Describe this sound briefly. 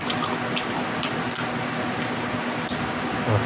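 Small cooked crab shells cracked and picked apart by hand, a handful of sharp little clicks and cracks spread irregularly, over a faint steady hum.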